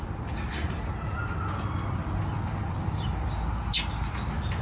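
Songbirds chirping: short, sharp, high-pitched call notes, with three loud ones at the very start, about three and a half seconds in and near the end, and fainter calls between them.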